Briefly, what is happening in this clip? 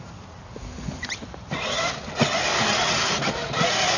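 Battery-powered Harley-Davidson kids' ride-on motorcycle driving, its electric motor and gears whirring steadily with the plastic wheels rolling over the ground.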